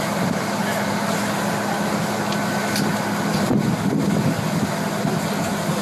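Fire apparatus diesel engine running steadily at pumping speed, with a hiss of water spray. About three and a half seconds in there is a sharp knock, followed by a few clattering hits.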